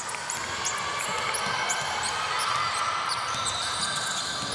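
Basketball game play: the ball bouncing on the court, with many short, high squeaks of sneakers on the floor over a background murmur of voices.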